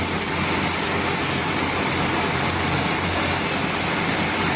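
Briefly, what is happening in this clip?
Electric belt grinder running steadily with a low hum, as steel scissor blades are pressed against the moving abrasive belt and ground.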